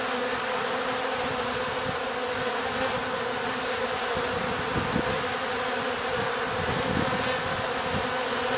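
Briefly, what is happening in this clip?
A honey bee swarm buzzing steadily, a dense hum of many bees disturbed as they are handled out of a wall cavity, with a couple of brief bumps from the handling.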